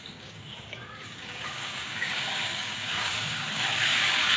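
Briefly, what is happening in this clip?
Ghee-fried coconut pieces and their hot ghee are poured from a frying pan into a pot of payasam, crackling and sizzling as the hot ghee hits the milk.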